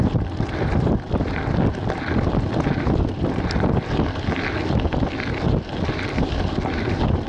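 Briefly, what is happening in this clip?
Mountain bike ridden over a rough dirt and gravel trail: tyres crunching on stones and the bike rattling over bumps in a dense run of irregular knocks, with wind rushing over the microphone.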